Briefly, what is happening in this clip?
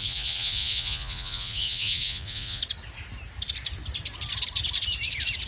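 Outdoor ambience of birds chirping over a high, fast-pulsing trill.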